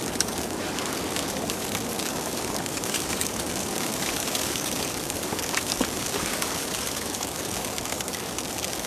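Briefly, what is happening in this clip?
Steady hiss of a snowstorm, wind and falling snow, with small scattered ticks and rustles from paracord being pulled and tied around a boot.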